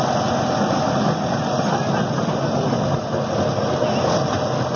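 Chance C.P. Huntington miniature park train running along its track: a steady engine hum with a continuous rumble of the cars, heard from an open passenger car.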